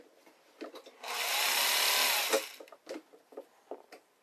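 Singer 401 sewing machine run briefly on its motor: about a second and a half of whirring whose pitch rises and falls back, with light clicks and taps before and after.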